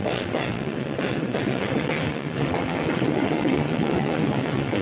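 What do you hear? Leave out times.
Passenger coach of the 9 Up Allama Iqbal Express running on jointed track, heard through its open door: a steady rumble of wheels on rail with irregular clicks and clatter over the rail joints, as the train runs into the station.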